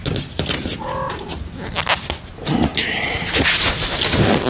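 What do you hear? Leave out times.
Cat fur brushing and rubbing against the phone's microphone as the mother cat presses close.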